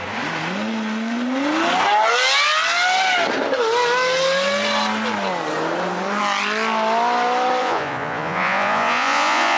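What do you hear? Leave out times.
Several high-performance cars accelerating hard past one after another, each engine revving up in a rising pitch and dropping back at gear changes, again and again.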